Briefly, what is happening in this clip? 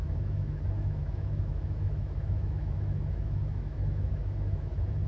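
Steady low rumble with a faint, even hum, unchanging throughout and with no distinct events.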